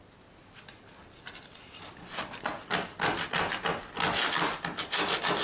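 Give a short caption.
Rapid scraping strokes of a hand file working a small model-train part down to fit.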